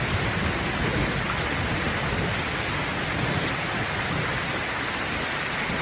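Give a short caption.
Heavy rain pouring steadily, with low rumbles of thunder swelling up several times beneath it.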